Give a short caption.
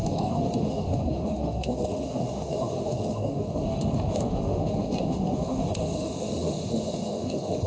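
Underwater sound on a scuba dive: a steady, muffled rush and gurgle of water.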